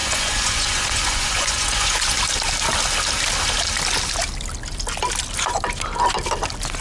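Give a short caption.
Kitchen tap running into a stainless steel sink while ceramic bowls are washed under it, with a few sharp clinks.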